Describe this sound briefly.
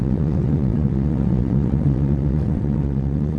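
Steady low cabin drone of an Airbus A320-214 in flight, from its CFM56 engines and the airflow past the fuselage, heard from a window seat by the wing.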